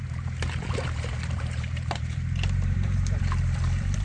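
A vehicle engine idling steadily, a little louder from about two and a half seconds in, with small splashes and knocks of someone digging with a shovel in icy marsh water among reeds.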